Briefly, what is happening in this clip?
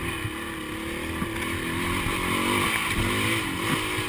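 Dirt bike engine running as the bike rides a rough dirt trail, its revs rising and falling with the throttle.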